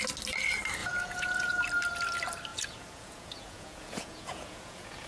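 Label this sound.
pouring liquid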